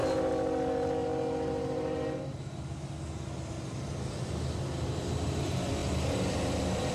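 Union Pacific diesel freight locomotives passing close by, their engines running loudly, while the train's air horn sounds a chord of several tones that cuts off about two and a half seconds in.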